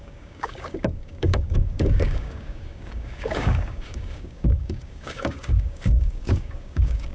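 Knocks and thumps against a canoe's hull as gear is shifted around inside it, about a dozen irregular strikes, with a rustle about three and a half seconds in.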